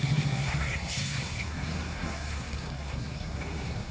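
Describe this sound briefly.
Masala-coated fish pieces shallow-frying in oil on a large flat tawa, sizzling steadily.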